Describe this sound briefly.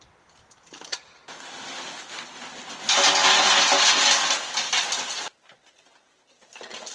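A rushing, rattling clatter of loose material shaken in a metal bucket at a metal dumpster.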